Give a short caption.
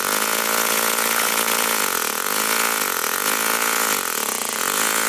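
Corded Kango-type breaker hammer running, its bit hammering on a wooden block laid on a plywood board over wet concrete moulds to vibrate air bubbles and fines out of the mix.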